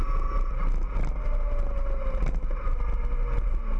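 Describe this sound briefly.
Kawasaki ZX-14R's 1441 cc inline-four engine running at road speed.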